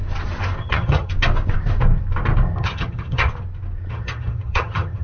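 Small irregular clicks and taps of a plastic bushing, washers and a bolt being handled and fitted by hand into a metal cargo-enclosure bracket, over a low steady hum.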